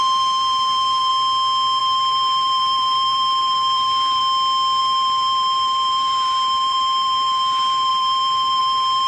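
NOAA Weather Radio warning alarm tone: a single steady 1050 Hz tone held for about ten seconds, then cut off sharply. It is the signal that a warning message follows. After it a faint hum from the radio receiver is left.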